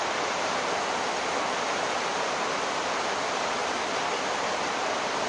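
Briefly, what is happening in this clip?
Torrential rain falling: a loud, steady, even hiss that does not let up.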